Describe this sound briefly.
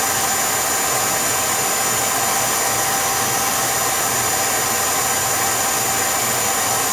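Steady hiss and hum with a few fixed tones and a few faint clicks, unchanging throughout: background noise on the transfer of a silent 8mm home movie.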